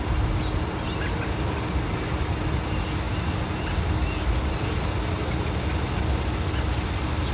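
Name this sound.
outdoor ambience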